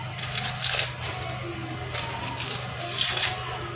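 Dry, papery red-onion skin crackling and rustling as fingers peel it off, in two short bursts: about half a second in and again about three seconds in.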